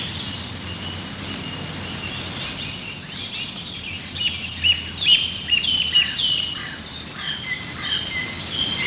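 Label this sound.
birds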